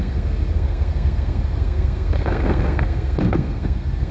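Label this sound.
fireworks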